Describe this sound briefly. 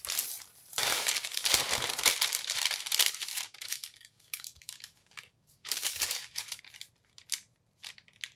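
Sheet of baking parchment being folded and creased by hand to line a metal loaf tin.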